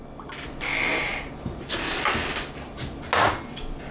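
Thick juice pouring from a pitcher into small glass jars, with a run of short glass clinks and a sharper knock about three and a half seconds in.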